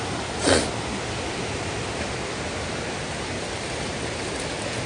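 Steady rush of falling fountain water, with one short, loud sound less than a second in.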